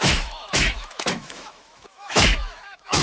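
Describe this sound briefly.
A scuffle between two men: a man's cries.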